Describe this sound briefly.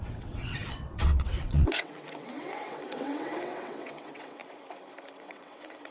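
A gloved hand squeezing and kneading soft cookie dough studded with chocolate chips in a glass bowl.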